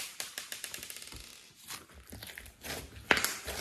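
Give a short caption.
Hands stretching, pulling and squeezing a large mass of glossy slime mixed with clay: dense sticky crackling and popping as the slime stretches and folds, broken by a few short pauses.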